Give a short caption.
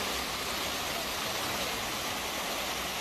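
Steady rush of flowing water in a rocky mountain stream.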